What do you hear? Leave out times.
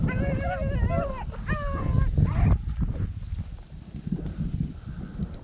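A pack of beagles baying while running a cottontail rabbit.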